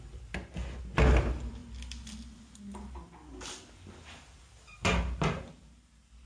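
A run of knocks and clunks with one loud bang about a second in, which rings on briefly, followed by a low drawn-out creak-like tone. Two more thuds come close together near the end.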